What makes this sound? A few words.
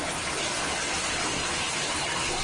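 noise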